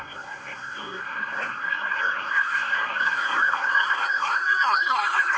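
Fire truck siren yelping in fast rising-and-falling sweeps, several a second, growing louder as the truck approaches and passes, heard from inside a car.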